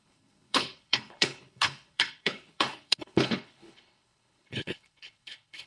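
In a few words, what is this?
metal knocks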